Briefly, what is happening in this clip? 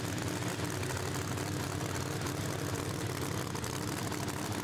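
Engines of two supercharged drag cars running, a steady drone that holds at one pitch without rising or cutting off.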